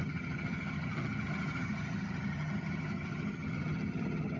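Husqvarna Norden 901's parallel-twin engine idling steadily.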